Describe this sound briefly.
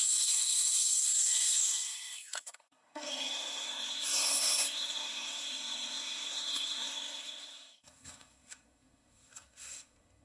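Benchtop band saw running and cutting a wood blank.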